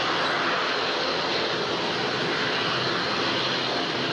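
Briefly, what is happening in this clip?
CFM56 turbofan engines of a Boeing 737-300 freighter running steadily as it rolls along the runway: a steady jet rush with a thin high whine on top.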